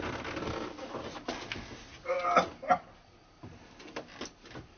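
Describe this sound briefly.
Low shuffling and scraping of a man climbing down out of a Steyr-Puch Pinzgauer's high cab through the open door.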